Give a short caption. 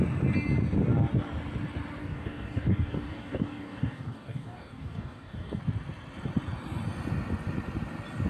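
Heavy hydraulic excavator engines running steadily during a lift.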